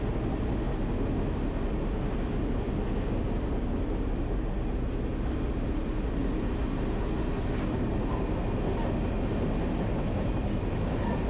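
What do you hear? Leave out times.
Freight train rolling, a loud steady rumble and rattle of the cars on the rails.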